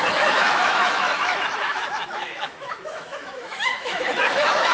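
Studio audience laughing: a crowd burst that starts suddenly, dips slightly midway and swells again about four seconds in.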